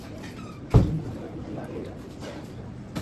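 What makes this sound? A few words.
thump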